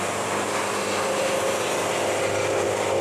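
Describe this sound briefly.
Band sawmill running steadily, its blade cutting a board from a walnut log.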